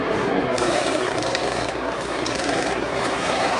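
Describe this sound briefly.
Race car engines running at speed on the circuit, their pitch gliding as cars go by, mixed with the rattle of air impact wrenches from a tyre-changing pit stop.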